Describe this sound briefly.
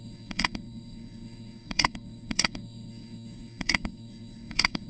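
Computer mouse clicking about twenty times at uneven intervals, often in quick pairs, over a steady high-pitched tone.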